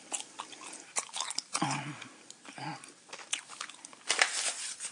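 Close-up, wet chewing of a mouthful of Bazooka bubble gum (three pieces at once), with many sharp gum snaps and clicks throughout.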